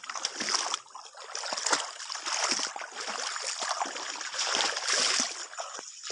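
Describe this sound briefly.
Footsteps wading through a shallow stream.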